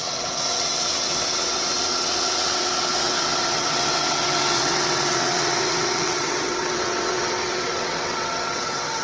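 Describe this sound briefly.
Kubota M135X tractor's diesel engine running steadily under load as it pulls a seven-shank subsoiler through dry ground.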